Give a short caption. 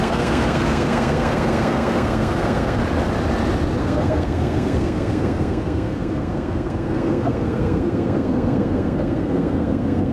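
Boeing 737-800 jet engines running steadily, a low hum with a whine over it, amid the hiss of heavy rain.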